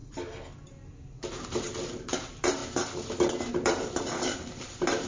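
Metal spoon scraping and clinking against an aluminium kadai as whole dried red chillies are stirred in a little hot oil to roast them. The stirring starts about a second in, after a fairly quiet start, and goes on as quick, repeated scrapes and taps.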